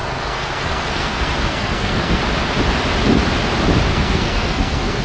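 Waves breaking and washing up a pebble beach, the surf swelling to its loudest about three to four seconds in, with wind buffeting the microphone.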